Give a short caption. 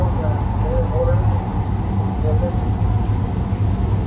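An AnsaldoBreda P2550 light rail car running, heard from the cab as a steady low rumble.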